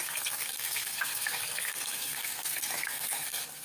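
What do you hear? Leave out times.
Breaded chicken skin deep-frying in hot oil, a steady crackling sizzle with small pops, and metal tongs turning the pieces against the pot.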